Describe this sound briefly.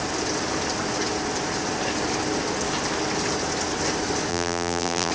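Storm rain falling steadily, an even hiss with no letup.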